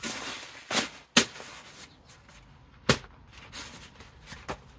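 A rice-filled fabric rest bag being pressed and shaped by hand, rustling, with three sharp knocks from an air rifle being handled and set on it. The knocks come about a second in, just after, and near three seconds in; the last is the loudest.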